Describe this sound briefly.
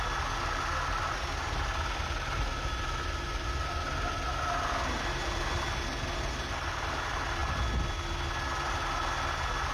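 Steady helicopter engine and rotor noise heard from inside the cabin.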